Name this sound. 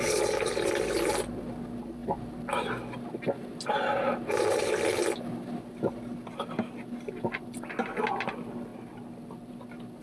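slurping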